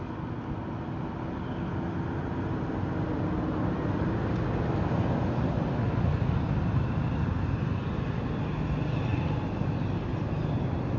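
Low rumble of a distant engine, growing gradually louder.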